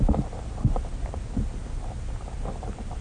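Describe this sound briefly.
Muffled underwater sound picked up by a submerged camera in a pond.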